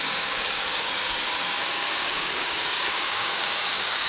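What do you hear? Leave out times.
Wagner Flexio corded electric paint sprayer running while paint is sprayed: a steady airy hiss with a faint steady whine. The sound dips briefly a few times.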